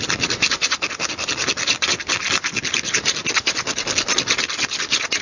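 Small hand file rasping quickly back and forth inside a hole, filing out a burr that stops the part sliding onto a smooth rod. The filing stops abruptly at the end.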